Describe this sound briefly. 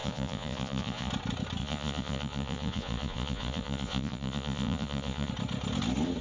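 Yamaha XJR400's air-cooled inline-four engine running steadily.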